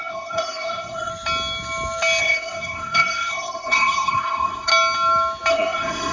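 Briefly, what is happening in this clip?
Replica steam locomotive Jupiter's bell rung over and over as the engine moves off, its steady ringing tones pulsing with each swing.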